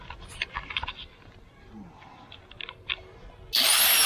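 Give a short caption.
A few faint handling clicks.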